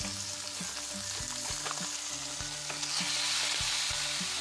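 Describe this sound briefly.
Strips of raw beef sizzling as they fry in a hot non-stick frying pan.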